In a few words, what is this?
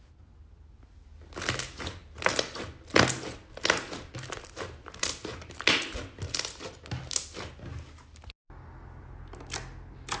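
slime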